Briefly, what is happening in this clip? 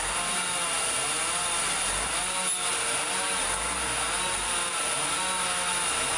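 Large vertical band sawmill running and cutting through a big meranti log: a steady high whine over the machine's hum, its pitch wavering up and down as the blade works through the wood, with the sound changing a few times along the way.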